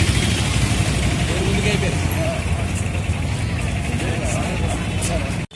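Outdoor ambient noise, a steady low rumble with faint voices talking in the background, which cuts off abruptly near the end.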